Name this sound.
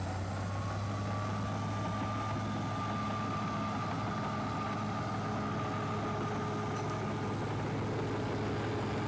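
bulldozer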